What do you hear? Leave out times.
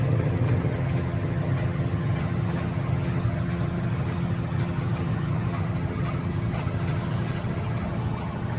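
A diesel locomotive hauling a train passes close by, with wheels rumbling and clicking on the rails and a steady low engine drone.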